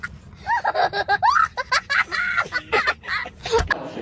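A young child laughing in high-pitched squeals that rise and fall, stopping shortly before the end.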